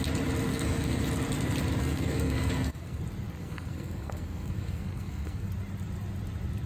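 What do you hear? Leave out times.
Steady rain with vehicle engine noise and a low rumble.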